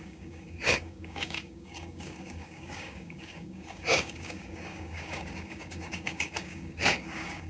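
Granular bonsai soil crunching and grating as hands press it down into a pot, with three louder scrapes about three seconds apart and a faint steady hum underneath.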